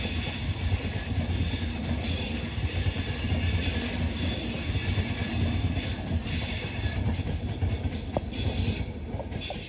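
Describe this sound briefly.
Mark 4 passenger coaches of an InterCity 225 train rolling past, their steel wheels rumbling on the rails with a steady high-pitched wheel squeal over the top.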